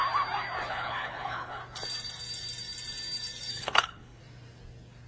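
Soft breathy giggling for about two seconds, then a steady high hiss that ends in a sharp click about four seconds in, followed by quiet room tone.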